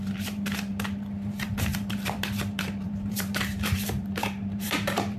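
A tarot deck being shuffled by hand: a quick, irregular run of card snaps and slides that thins out near the end.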